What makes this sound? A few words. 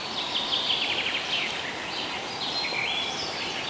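songbird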